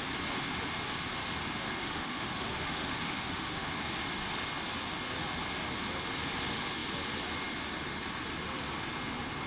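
Airbus EC135's twin Pratt & Whitney PW206B turboshaft engines and main rotor running steadily on the ground before take-off, with a steady high turbine whine over the rotor and engine noise.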